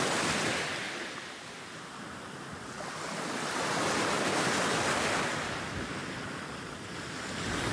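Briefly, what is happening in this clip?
Ocean surf: waves break one after another, each rising to a rush and falling away.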